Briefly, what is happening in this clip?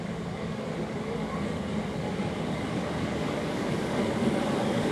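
Electric multiple unit train running into the station platform.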